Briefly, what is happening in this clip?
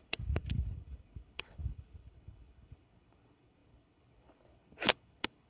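Sharp clicks and taps.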